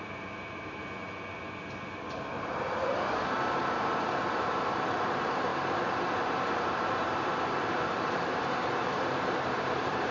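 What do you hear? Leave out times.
Colchester metal lathe running with a steady whine.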